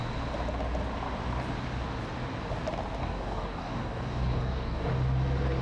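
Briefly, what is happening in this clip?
Portland Streetcar running past on its rails.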